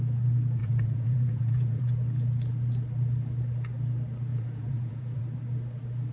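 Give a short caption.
Scattered light clicks and ticks of a hand screwdriver and small screws working in the TurtleBot3's black plastic chassis plates.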